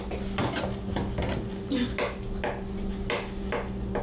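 Kitchen knife chopping hard-boiled eggs on a plastic cutting board, the blade knocking on the board in sharp taps about twice a second.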